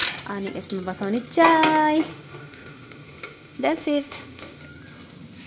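A lit gas stove burner hissing, with a sharp click right at the start and a few small knocks. A voice cuts in with one long drawn-out call about two seconds in and a shorter one near four seconds.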